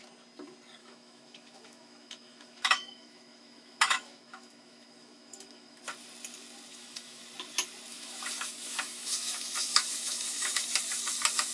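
Two sharp knocks, then minced beef dropping into hot oil in a nonstick frying pan and sizzling, the sizzle growing steadily louder. Chopsticks click against the pan as the meat is spread out.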